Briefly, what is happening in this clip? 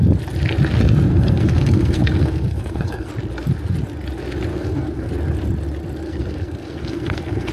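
Bicycle being ridden over rough trail ground: a steady rumble of tyres with frequent clicks, knocks and rattles from the bike, swelling louder at times.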